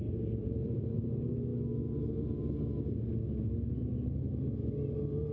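Several winged outlaw karts running laps on a dirt oval, their engines overlapping in a steady drone with the pitches drifting a little as they go through the turn.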